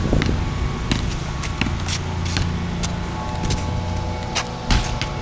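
Basketball bouncing on an asphalt driveway, with running footsteps: a string of irregular thuds and taps over a steady low hum.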